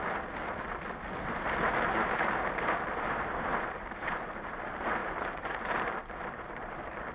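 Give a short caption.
Hail and heavy rain drumming on a stopped car's roof and windshield, heard from inside the car.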